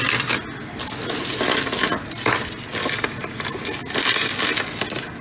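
Metal costume jewelry clinking and jangling as pieces are handled, in several short bursts, with a single sharp click about two seconds in.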